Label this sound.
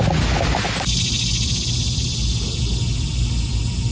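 arrow impact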